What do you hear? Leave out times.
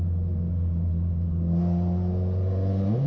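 Race car engine heard from inside the cockpit under racing load, with road noise.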